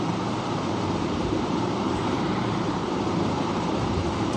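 Steady background noise, an even hiss with a low hum and no speech.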